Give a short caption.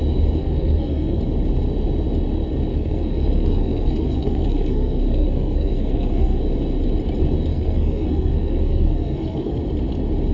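Cabin noise inside a moving Toyota Land Cruiser: a steady, loud, low engine and road rumble while driving.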